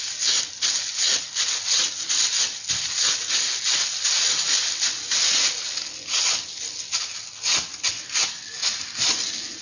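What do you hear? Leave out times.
Disposable plastic gloves crinkling and parchment baking paper rustling as oat cookie dough is rolled into balls and pressed flat on a lined baking sheet: a dense, irregular run of crackles.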